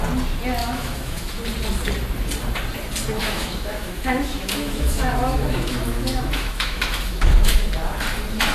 cologne, kalk, robertstrasse, local post office
people standing in a row waiting at local post office in the early afternoon
soundmap nrw social ambiences/ listen to the people - in & outdoor nearfield recordings